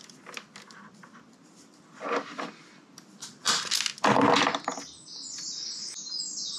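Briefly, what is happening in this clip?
Hand tools and small parts clicking and knocking on a plywood workbench at uneven intervals. A wire stripper and crimper snap shut on wire ends, and tools are picked up and set down. Some clicks are sharp and loud, with quiet gaps between.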